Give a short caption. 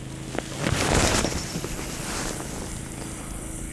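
A carp rod being cast.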